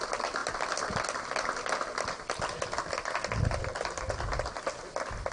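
Applause from a small audience: irregular, overlapping hand claps that keep going steadily.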